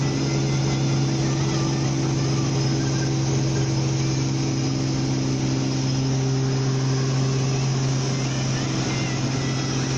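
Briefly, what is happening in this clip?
Hino Ranger SG260Ti truck's six-cylinder turbo-diesel engine running steadily, heard from inside the cab as it pulls a loaded 40 ft container of about 26 tonnes of steel. Its drone shifts slightly in pitch now and then.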